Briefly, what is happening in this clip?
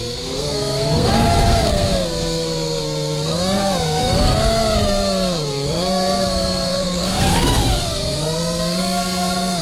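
FPV quadcopter's brushless 2207 motors whining, their pitch rising and falling constantly with the throttle.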